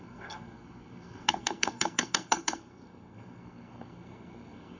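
Metal spoon clinking against the inside of a stainless steel Stanley Adventure cook pot as rice is stirred and scooped: a single clink, then a quick run of about nine clinks, roughly seven a second, about one and a half seconds in.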